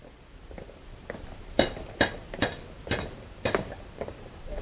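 A run of five sharp clicks about half a second apart, starting about two seconds in, followed by a few fainter ones near the end.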